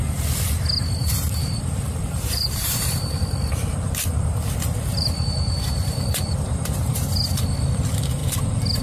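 Outdoor field ambience: a steady low rumble under an insect calling over and over, each call a short chirp followed by a held high whistle, about once a second or so. A few faint clicks sound now and then.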